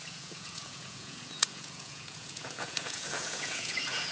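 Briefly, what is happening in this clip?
Small wood fire crackling under a wire grill of crabs, with sharp pops scattered throughout.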